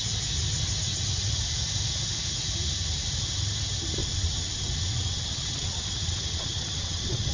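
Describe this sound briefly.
Steady, dense chorus of insects trilling, with a low rumble underneath and a few faint short squeaks now and then.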